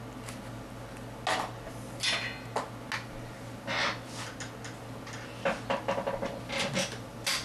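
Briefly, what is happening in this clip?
Coloring tools being handled and used on paper: scattered hard clicks and taps as they are picked up, put down or capped, with short bursts of quick scribbling strokes. A steady low hum runs underneath.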